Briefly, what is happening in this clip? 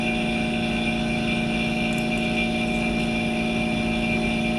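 Electric pump running with a steady hum, pulling vacuum on a Büchner funnel and filter flask to draw gold solution through the filter.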